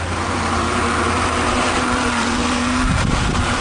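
Electric motor of a Tornado RC 16-inch toy boat (9.6-volt) whining as the boat runs toward the bank, growing louder as it nears. Irregular low rumbling cuts in about three seconds in and is the loudest thing by the end.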